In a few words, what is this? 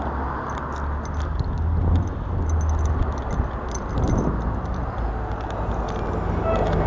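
jangling gear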